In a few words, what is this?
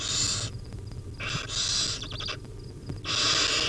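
barn owl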